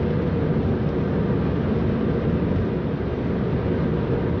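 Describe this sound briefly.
Steady in-cabin road and drivetrain noise of a 2009 Pontiac G6 GXP cruising at about 55 mph, its 3.6-litre V6 turning about 1500 rpm.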